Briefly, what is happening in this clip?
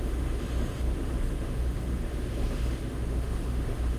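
A steady low hum.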